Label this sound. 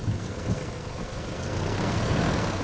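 SUV engine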